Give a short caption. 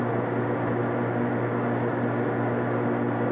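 Metal lathe running at a steady speed, with an even hum, while a single-point boring bar takes a light finishing cut of four thousandths inside the breech end of a rifle barrel, boring the bolt-nose recess.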